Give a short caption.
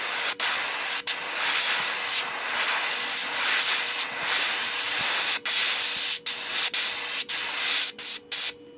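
Paint spraying onto a lure: a hiss of spray in many short bursts with brief breaks between them, over a steady hum.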